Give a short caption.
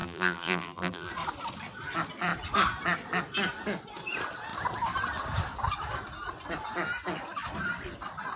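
Farmyard fowl calling.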